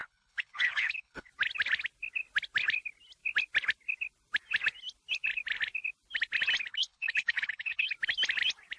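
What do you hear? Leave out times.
Quail calling loudly, male and female calls mixed: fast runs of short, high chirping notes in clusters with brief pauses. It is a lure call used to draw quail in for hunting.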